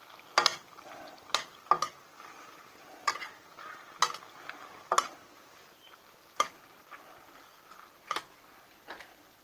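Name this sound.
spoon stirring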